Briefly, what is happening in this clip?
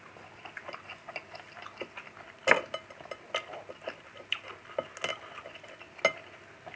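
Close-up chewing and mouth sounds of a person eating rice by hand, with many short wet clicks, and taps of fingers against the plate.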